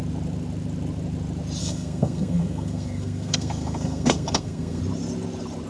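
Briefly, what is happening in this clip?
Car engine running steadily, a low hum heard from inside the cabin.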